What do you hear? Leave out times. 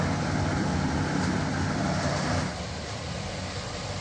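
Industrial battery-recycling machinery running steadily: hammer mill, conveyor belt and cross belt magnet, a continuous low machine hum.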